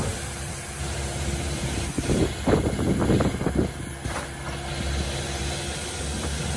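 Kubota KX080-4 excavator's four-cylinder diesel engine running steadily under hydraulic load as the boom and bucket are worked. A burst of irregular clattering comes about a third of the way in and lasts around a second and a half.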